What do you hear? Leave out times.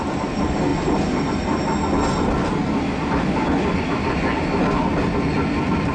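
Tosaden streetcar running, heard from inside the car: a steady rumble and rattle of the car body and wheels on the rails.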